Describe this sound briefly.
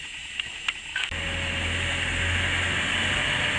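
Narrow-gauge train running on the rails.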